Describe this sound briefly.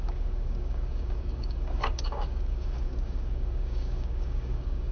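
A steady low background hum, with a faint higher tone held above it, under scattered light clicks and knocks from the high-pressure fuel pump and its line being handled and fitted back onto the engine.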